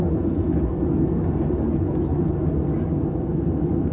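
Cabin noise inside a Boeing 737-700 airliner as it taxis: its CFM56-7B jet engines run at low taxi thrust, heard as a steady low rumble.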